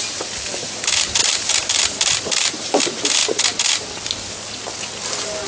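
A rapid run of camera shutter clicks, about four a second, lasting roughly three seconds from about half a second in.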